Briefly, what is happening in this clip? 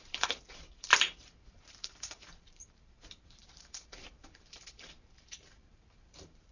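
Clear slime mixed with pink cosmetics and glitter being squeezed and poked by hand, giving wet pops and clicks.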